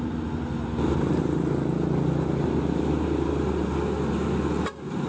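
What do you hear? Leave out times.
Heavy loaded diesel trucks, Hino Ranger among them, pulling up a hill in low gear as they pass.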